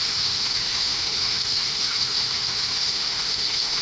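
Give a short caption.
Garden hose spray head showering water onto a steel hammer head held in tongs and splashing into a bucket of water: a steady, even hiss of spray and churning water. This is a spray quench, hardening the 1045 steel hammer.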